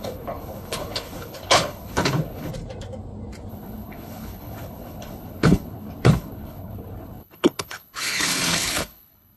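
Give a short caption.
Scattered knocks and bumps of a plywood box being handled and pushed into a wall opening from an aluminium ladder, over a steady outdoor background.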